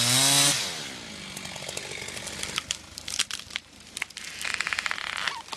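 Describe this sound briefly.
Chainsaw idling.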